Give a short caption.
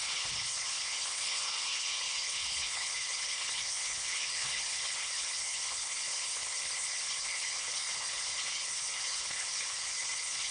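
Beef short ribs searing in a hot stainless steel pan, a steady hiss of sizzling fat, with a few light knocks of tongs against the pan as the ribs are turned.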